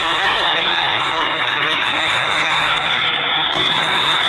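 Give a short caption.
Small quadcopter's electric motors and propellers running with a steady buzz that wavers in pitch.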